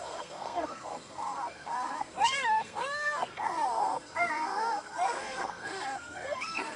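A litter of young puppies whining and whimpering: many short, high cries that rise and fall, overlapping one after another.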